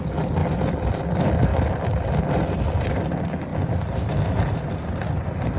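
Small flames burning on a plastic alarm clock's casing, with scattered faint crackles over a low, fluttering rumble.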